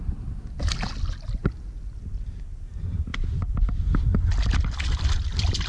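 Lake water splashing and sloshing at the side of a small boat as a smallmouth bass is released and a hand swishes through the water. There is a splash about half a second in and heavier splashing in the last couple of seconds.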